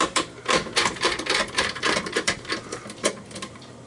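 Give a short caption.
Hand screwdriver tightening screws into a steel octagon junction box and its box extender.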